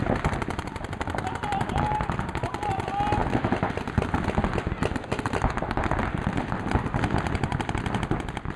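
Paintball markers firing rapid, overlapping strings of sharp pops, several players shooting at once.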